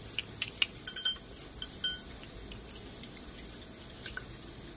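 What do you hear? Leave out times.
A spoon scraping and knocking spice paste out of a mini chopper bowl into a ceramic bowl.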